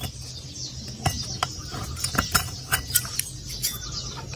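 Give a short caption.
Scattered light metallic clicks and clinks from the piston and finned cylinder of a TL43 two-stroke brush-cutter engine being handled and fitted together by hand.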